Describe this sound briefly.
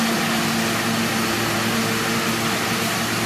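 A subway train's steady hum: a constant low drone with a few held tones over an even noise, unchanging throughout.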